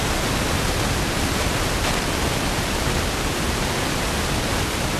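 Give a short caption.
Steady, even hiss with nothing else on it: recording noise such as tape hiss.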